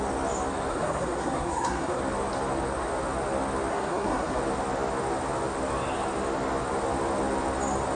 Utena, Lithuania, natural drone
some metallic gate guarding the road to the arboretum. I placed two micro mics into the tubes of the gates and...there was drone.